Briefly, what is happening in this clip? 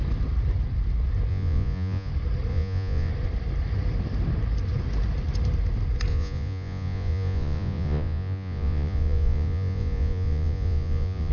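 Steady wind rumble on the camera microphone of a moving road bike.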